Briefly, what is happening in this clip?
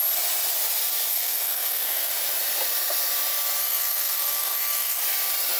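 The air blower in a Bestway Lay-Z-Spa Miami pump unit runs steadily, blowing air through a hose to inflate the spa's inflatable cover.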